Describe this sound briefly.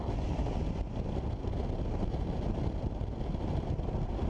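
Supercharged Ford Mustang GT's V8 running under way, its exhaust rising in pitch on two throttle pulls. Road and wind noise run underneath.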